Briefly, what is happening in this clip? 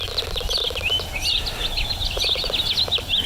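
Small birds singing, a steady run of short, quick chirps.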